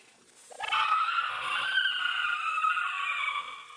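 A woman's high-pitched, witch-like screech, held for about three seconds and wavering slightly in pitch, starting about a second in and fading near the end.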